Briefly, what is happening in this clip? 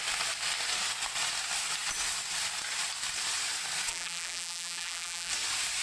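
Raw pork pieces sizzling and frying in hot oil in a kadai, with crackling, as they are stirred with a metal ladle.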